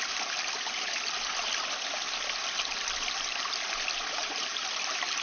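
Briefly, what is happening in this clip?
Small stream flowing: a steady rush and splash of water, mostly high and hissy with little deep rumble, unchanging throughout.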